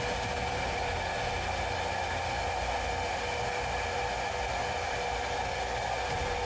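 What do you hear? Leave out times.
Huanyang VFD-driven air-cooled CNC router spindle running steadily at about 12,000 RPM, with the drive near 200 Hz while its speed is calibrated. It makes an even whirring hiss with several steady whining tones.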